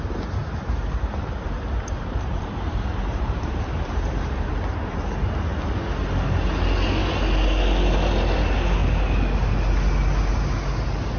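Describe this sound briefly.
Street traffic: a steady hum of road noise with cars passing.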